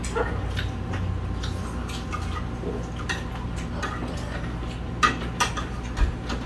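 Scattered light clinks and taps of eating utensils against plates and bowls, about nine short ticks over a faint steady hum.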